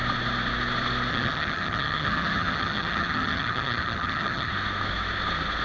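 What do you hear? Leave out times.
A 1990 Peugeot 205 Roland Garros's four-cylinder engine and exhaust pulling away and accelerating through the gears. The pitch climbs in each gear and drops at every shift.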